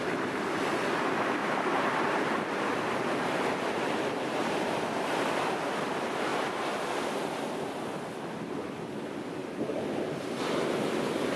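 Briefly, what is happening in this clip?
Heavy sea surf breaking on a sandy beach and over rocks: a continuous rush of crashing and churning water that swells and eases as each set of waves comes in.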